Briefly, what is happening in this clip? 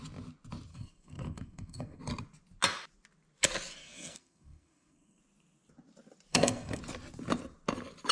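Metal camping cookware from a Trangia cook set clinking and knocking as it is handled, with one short ringing clink and a stretch that sounds like water being poured.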